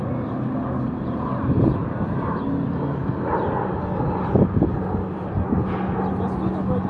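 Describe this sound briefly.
Outdoor city park ambience.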